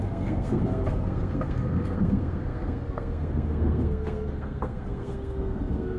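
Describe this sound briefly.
JR E231-0 series commuter train heard from inside the car while slowing: the inverter and traction-motor whine falls steadily in pitch, with scattered clicks from the running gear.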